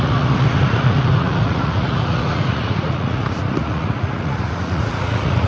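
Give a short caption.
Steady road traffic noise.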